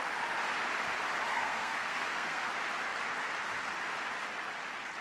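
Large audience applauding: a steady wash of clapping that begins to die down near the end.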